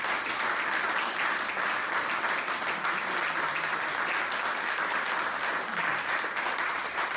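Audience applauding: dense, steady clapping from a roomful of people that tails off near the end.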